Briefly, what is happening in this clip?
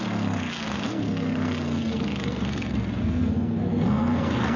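Mega truck engines revving hard at wide-open throttle as the trucks race across dirt, the engine pitch climbing and dropping again and again.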